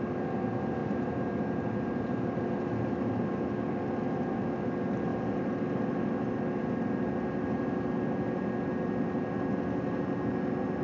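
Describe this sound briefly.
Interior sound of a 2010 MCI D4500CL coach at highway speed: its Cummins ISM straight-six diesel running steadily over tyre and road noise.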